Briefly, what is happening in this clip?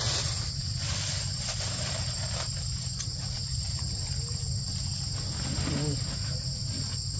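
Insects singing in a steady high-pitched drone, a constant chorus in two high pitches with no pauses.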